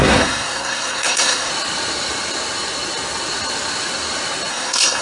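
Small steel parts of a transmission's shift detents (bolts, springs and ball bearings) being handled and set into a metal parts tray: a knock about a third of half a second in, two quick clicks around a second in, and another click near the end, over a steady hiss.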